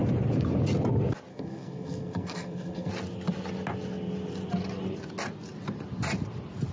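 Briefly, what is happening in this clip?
Hand trowels scraping and slapping cement mortar onto a brick wall in plastering: a run of short scrapes and sharp taps.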